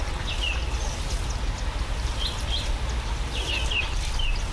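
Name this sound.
pouring water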